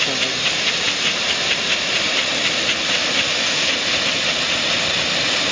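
Blackboxx Strobolobo Silber silver strobe firework burning with a steady hiss and a rapid, regular popping of its strobe charge, about six pops a second. About three seconds in, the popping fades into plain hissing.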